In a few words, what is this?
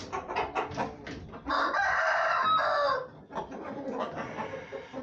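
rooster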